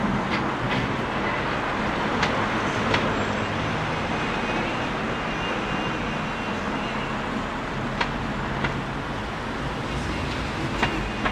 Dublin Rd, Belfast, UK - Dublin Road
Recording in front of two bars (Filthy’s and The Points), busy street with many passerby and vehicle traffic. This is a day before Lockdown 2 in Belfast.